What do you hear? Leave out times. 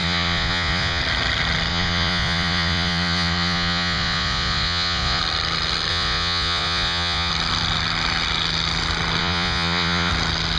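Tractor engine under full load pulling a weight-transfer sled, running loud and steady.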